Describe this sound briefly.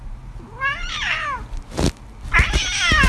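A domestic cat meowing: three short meows.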